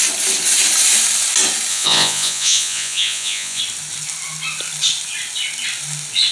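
Spice paste of onion, ginger-garlic-chilli and tomato sizzling in oil in a metal kadai while a metal spatula stirs and scrapes it, with scattered clicks and a sharp knock about a second in. The masala has been fried down until the oil separates.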